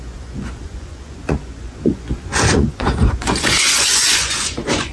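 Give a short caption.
Paper booklet pages being handled and leafed through: scattered soft rustles and light taps.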